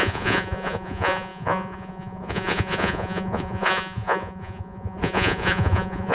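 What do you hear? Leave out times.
A deck of tarot cards being shuffled by hand.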